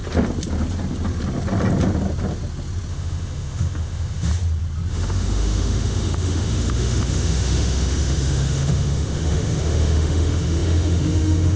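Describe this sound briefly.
Rear-loader garbage truck engine running with a steady low rumble.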